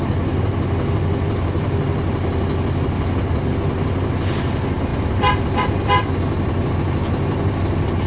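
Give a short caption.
Caterpillar C13 ACERT inline-six diesel engine of a 2009 NABI 40-foot transit bus running steadily, heard from on board the bus.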